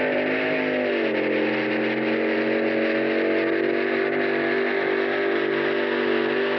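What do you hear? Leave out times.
Pulling tractor engines running at full throttle.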